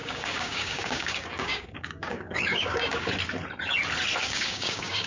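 Pet cockatiels fluttering and flapping their wings in a wire cage, with rustling and small clicks throughout. Short bird chirps come in about halfway through and again near the end.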